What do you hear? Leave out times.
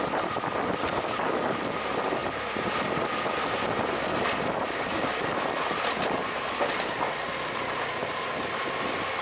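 BMW F800GS parallel-twin engine running as the motorcycle rides along, under a steady rush of road and wind noise.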